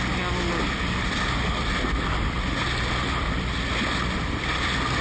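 Small motorboat's engine running steadily under way, with wind and water noise from the moving hull.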